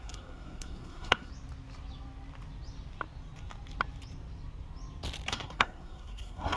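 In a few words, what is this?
motorcycle engine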